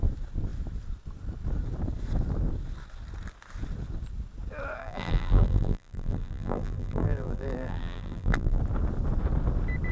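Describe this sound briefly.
Digging out a metal-detector target in hard, dry soil with a hand digger: repeated scraping and knocks over a constant low rumble.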